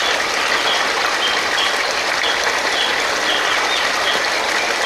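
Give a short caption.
Outdoor rural ambience.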